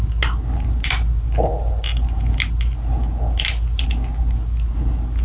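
Scattered small clicks and light crunches of a plastic S.H.Figuarts action figure being flexed and posed by hand, its joints and armour pieces shifting and knocking, over a low steady hum.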